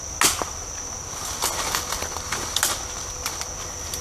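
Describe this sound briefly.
Glock 78 field knife's 6.5-inch steel blade chopping into a rotten fallen tree trunk.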